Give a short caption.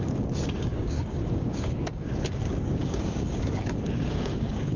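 Wind buffeting the microphone on an open boat at sea, a steady low rumble, with a few scattered sharp clicks.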